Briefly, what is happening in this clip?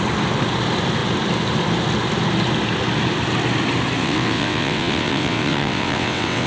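Steady rush and splash of a fountain's falling water, with a low steady rumble beneath it.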